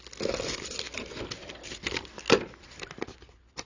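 Plastic packaging bags crinkling as bagged cables are handled and set down in a cardboard box, with one sharp knock about two and a half seconds in.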